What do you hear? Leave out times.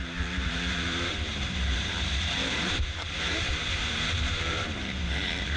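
Motocross dirt bike engine, heard from the rider's onboard camera, revving hard and repeatedly rising and falling in pitch as it accelerates through the gears.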